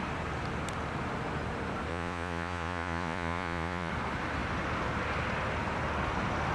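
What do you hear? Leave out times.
Airbus A380's jet engines: a steady rumble growing gradually louder.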